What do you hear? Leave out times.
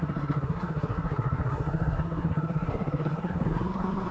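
Sport motorcycle's engine running at low, steady revs as the bike rolls slowly along a dirt lane.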